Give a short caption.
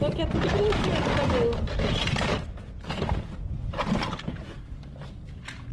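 Plastic toys clattering and rustling against each other and against a cardboard box as hands rummage through it, in two busy bouts separated by a short pause.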